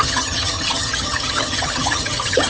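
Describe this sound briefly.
Milk-and-egg-yolk punch mixture being stirred steadily in a pot on the stove.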